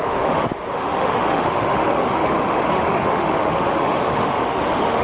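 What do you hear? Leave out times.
Steady rushing of a river cascading over rocks at a cave mouth.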